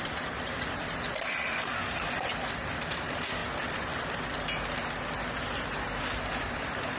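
Sharp clicks and knocks of a handheld battery strapping tool and plastic baling strap being worked, loudest in a quick cluster about one and a half seconds in, with a few fainter clicks later. A steady low machine hum runs under them.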